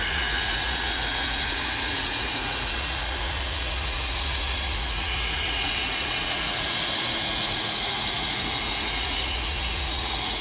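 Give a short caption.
Rupes dual-action random orbital polisher running continuously, its motor whine and pad hiss rising and falling slightly in pitch as it is worked across the car's clear coat. It is polishing out swirls and scratches in a paint correction.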